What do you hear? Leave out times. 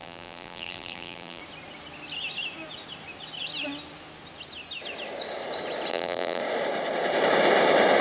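Scattered short chirping calls over quiet surroundings.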